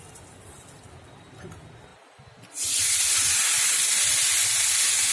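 Melted butter sizzling on a hot tawa: quiet at first, then about three seconds in a sudden loud, steady sizzle as a slice of bread with a wet vegetable-and-cream topping is laid topping-side down into the butter and pressed flat.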